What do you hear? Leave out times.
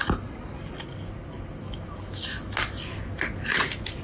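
Hands clicking and crackling a thin plastic diamond-shaped clay container as they squeeze it open.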